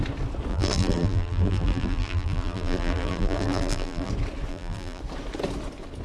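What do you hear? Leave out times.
Mountain bike ridden fast down a dirt trail: wind rushing over the microphone and tyres rolling on dirt, with the bike rattling and giving several sharp knocks over bumps.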